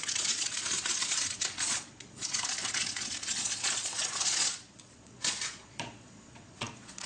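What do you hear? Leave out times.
Aluminium foil crinkling loudly as it is peeled off a metal cake ring, in long crackly stretches, with clinks and taps of the metal ring and pan against a wire cooling rack.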